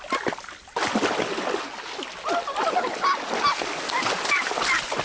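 Many birds calling in short, overlapping calls. From about a second in, a steady splashing of water joins them.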